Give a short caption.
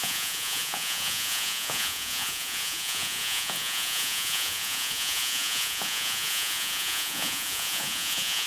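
Fried rice with vegetables sizzling in a hot nonstick frying pan as a wooden spatula stirs and turns it. The sizzle is steady.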